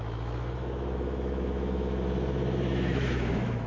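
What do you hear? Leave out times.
Massey Ferguson 168 tractor's four-cylinder diesel engine pulling steadily in fourth gear, heard close from the driver's seat.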